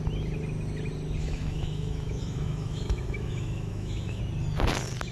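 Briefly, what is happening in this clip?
Wild birds chirping and calling now and then over a steady low hum.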